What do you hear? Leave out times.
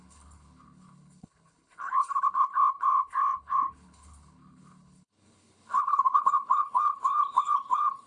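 Zebra doves (perkutut) singing.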